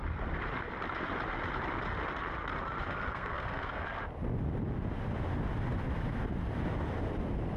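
Ski-jumping skis running down the tracks of a summer ski-jump inrun, a loud hiss with a faint rising whine as speed builds. About four and a half seconds in, at takeoff, the hiss gives way to a heavy low wind rush on the head-mounted camera's microphone through the flight and onto the plastic landing matting.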